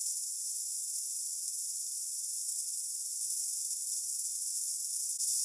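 Steady high-pitched hiss with nothing lower under it, cutting in and out abruptly.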